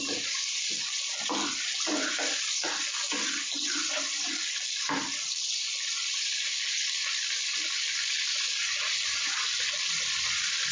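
Pork belly pieces frying in hot oil in a pan, browning: a steady sizzle, with crackles in the first half and one sharp click about halfway through.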